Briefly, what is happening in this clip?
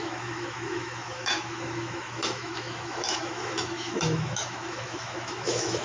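Metal spoon and fork clinking and scraping against a ceramic plate and serving bowl during a meal.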